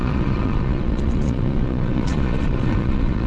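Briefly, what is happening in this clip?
Chenglong heavy truck cruising at speed, heard from inside the cab: a steady drone of engine and tyre noise with a faint whine over it.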